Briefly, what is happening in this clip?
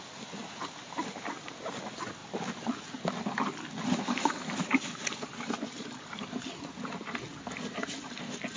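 Horse eating close up.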